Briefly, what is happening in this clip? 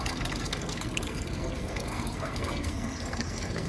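Water trickling and dripping in a narrow stone garden channel, a steady run with scattered small drips.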